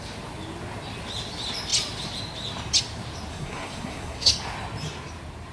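Bactrian camel chewing a mouthful of fresh grass, with a crisp crunch of the stalks every one to two seconds. Faint bird chirps sound behind it.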